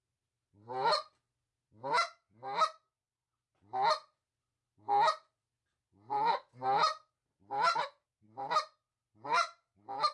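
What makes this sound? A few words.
goose call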